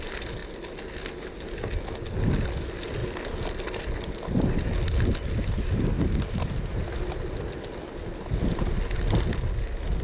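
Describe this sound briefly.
Wind buffeting the microphone of a moving bicycle, surging in low gusts, over a steady rush of tyres rolling on a fine gravel path.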